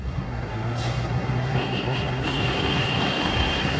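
Steady road-traffic-like ambient noise with a low hum, fading in at the start. A high steady whine joins about two seconds in.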